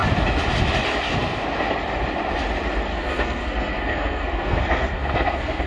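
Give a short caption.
Passenger coaches of an express train passing at high speed, wheels clattering over the rail joints.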